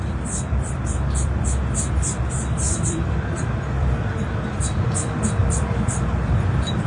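A Thermomix kitchen machine running a steady low motor hum while it heats and stirs spices in its steel bowl. Quick, irregular scratchy ticks sound on top of the hum.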